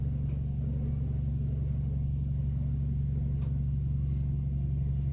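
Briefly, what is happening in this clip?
Diesel railcar running steadily under way, a loud, even low engine drone heard from the cab, with a couple of faint clicks.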